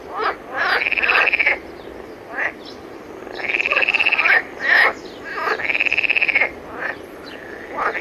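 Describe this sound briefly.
Green frogs croaking in a mating chorus.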